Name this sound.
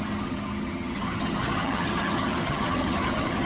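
diesel engine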